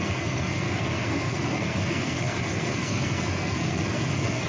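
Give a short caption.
Ground chilli and spice paste sizzling steadily as it fries in oil in a wok.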